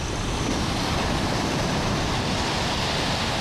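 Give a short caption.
Ocean surf.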